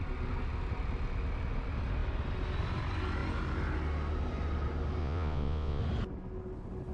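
Wind rushing and buffeting over the microphone of a camera on a moving scooter, with road and engine noise under it. About six seconds in it drops to a quieter, steadier hum.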